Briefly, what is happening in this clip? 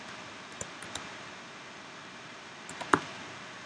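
A few scattered computer keyboard keystrokes over a steady background hiss.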